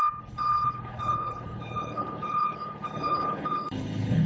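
Flatbed tow truck's warning beeper sounding a steady single-pitched beep a little under twice a second over the truck's engine running. The beeps stop abruptly about four seconds in, leaving the low engine hum.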